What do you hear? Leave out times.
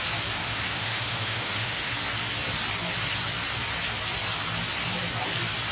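Steady rain falling on forest leaves and rocks, a continuous hiss with scattered drop ticks.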